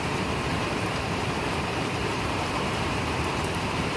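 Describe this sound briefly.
Steady rain falling on a paver patio and lawn: an even, constant hiss with faint ticks of individual drops.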